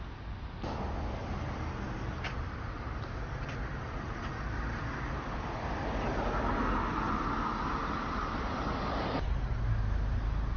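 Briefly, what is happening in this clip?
Road traffic noise from a queue of cars and passing vehicles: a steady hum of engines and tyres with a low rumble.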